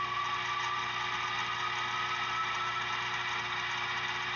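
Diesel engine sound from the Tsunami sound decoder in an HO scale Atlas RS-1, played through the model locomotive's small speaker. The engine sound swells at the start and carries a whine that rises slowly in pitch.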